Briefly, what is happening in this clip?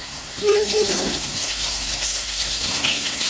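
Chopped onion frying in hot oil in a pan with garlic, green chillies and curry leaves.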